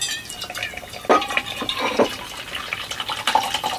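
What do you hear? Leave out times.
Clinks of a French press and mugs being set down on a counter.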